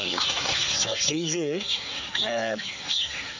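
Farm poultry clucking and calling, with many short high chirps throughout and one strong call a little past the middle.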